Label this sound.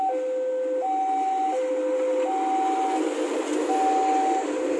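level crossing alarm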